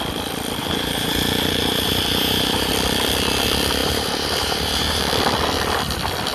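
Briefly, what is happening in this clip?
Motorcycle engine running steadily while riding, heard from on the bike, with a continuous rush of wind and road noise.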